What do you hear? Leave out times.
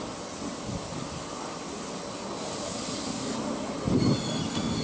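Ex-Nankai 21001-series electric train rumbling over the track at low speed.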